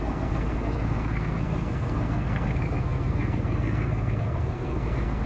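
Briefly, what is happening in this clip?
Motorboat engine running steadily as the boat cruises, a low hum with water and wind noise over it.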